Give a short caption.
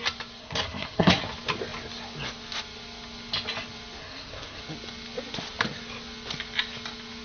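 Metal clanks and knocks as a Porsche transmission is handled and fitted onto the bell housing of an LS3 V8 engine.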